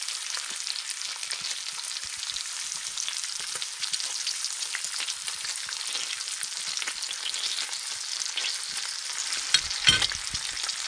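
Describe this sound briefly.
Bacon strips sizzling steadily in hot fat in a metal frying pan, with a few short clicks and knocks of metal tongs against the pan as the strips are turned.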